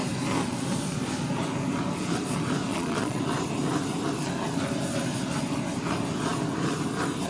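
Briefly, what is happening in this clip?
Handheld butane blowtorch flame hissing steadily as it is passed over wet acrylic pour paint, with no breaks.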